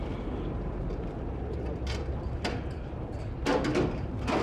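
Steady low rumble of a boat's engine with wind noise, broken by a few short, louder bursts of noise, the loudest near the end.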